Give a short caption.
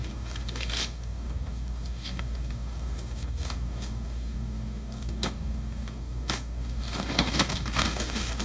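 Plastic wrapping being torn and peeled off a DVD case.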